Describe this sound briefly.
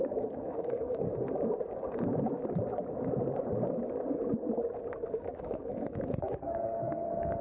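Steady rush of water noise picked up by a submerged camera.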